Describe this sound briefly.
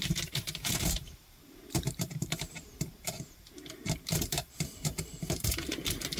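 Klein 15-in-1 screwdriver turning the traveler terminal screw of a three-way light switch, clamping the wire under it: a run of small irregular clicks and taps of metal on metal and plastic.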